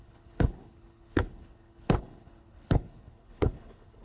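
A mallet striking a bluestone paver six times, about one blow every three-quarters of a second, the last blow fainter: knocking the slab down level into its stone-dust bed.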